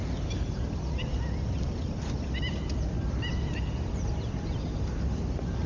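Three short, high bird calls about a second apart over a steady low rumble.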